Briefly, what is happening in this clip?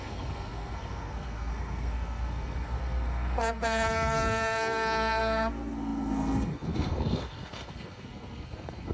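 Diesel engines of passing semi trucks rumbling.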